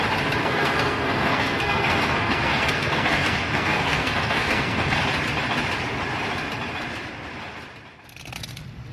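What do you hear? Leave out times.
Passenger train coaches passing close by at speed: a loud steady rush of wheels clattering over the rail joints.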